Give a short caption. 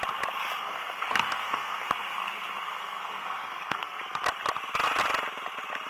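Yamaha WR250 enduro motorcycle running on a dirt road, engine and wind noise steady.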